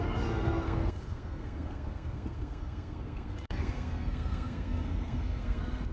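Low, steady rumble of city traffic. A steady low hum sits over it and drops away about a second in.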